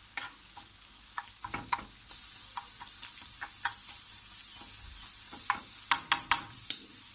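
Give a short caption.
Egg frying in hot oil: steady sizzling.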